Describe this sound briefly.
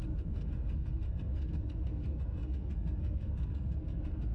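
Steady low rumble and hum inside a freight locomotive's cab.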